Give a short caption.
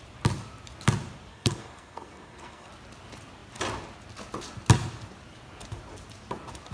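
A basketball bouncing on a wet concrete court: about eight sharp, irregular thuds, some in quick pairs.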